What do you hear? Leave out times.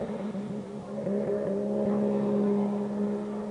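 Jet ski engine revving hard in a spray-throwing turn.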